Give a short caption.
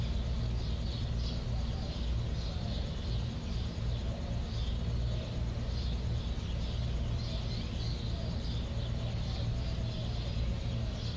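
Nature ambience of many small, high chirps going on without pause over a steady low hum.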